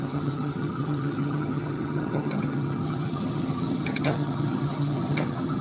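Metal tongs clicking lightly against a pellet grill's steel grates several times as steaks are turned, over a steady low rumbling hum.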